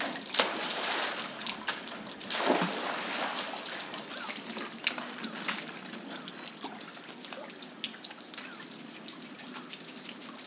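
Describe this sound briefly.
Rhesus macaques splashing and wading in a shallow pool.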